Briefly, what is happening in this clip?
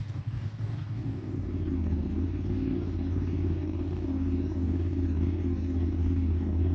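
Ducati Panigale V2's 955 cc L-twin running loud through an aftermarket exhaust.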